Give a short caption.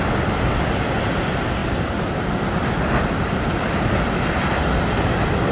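Ocean surf breaking and washing up over sand and rocks: a steady, continuous rush of waves with no single standout crash.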